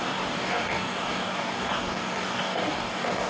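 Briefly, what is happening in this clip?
Scattered light clicks and taps of a cat nosing and mouthing metal cutlery in a plastic dish rack.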